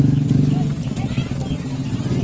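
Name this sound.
motorcycle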